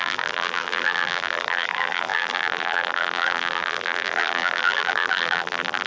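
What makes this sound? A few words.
audience laughter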